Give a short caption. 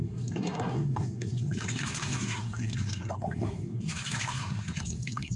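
Water sloshing and splashing as a fine mesh hand net holding freshly scooped bloodworms is swished through tank water, rinsing them. The splashing comes in three spells.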